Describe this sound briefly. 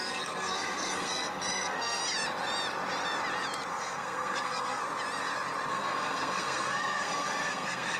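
A dense, continuous chorus of many gulls and terns calling at a nesting colony.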